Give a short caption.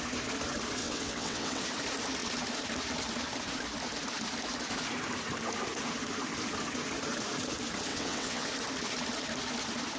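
Steady watery hiss of shallow, muddy water being worked by hands digging in the mud.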